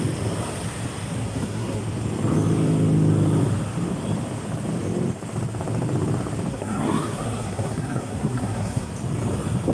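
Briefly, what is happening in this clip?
Street traffic: cars, trucks and motorcycles passing close by, engines running with road noise.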